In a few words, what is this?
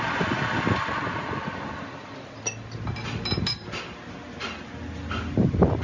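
lathe chuck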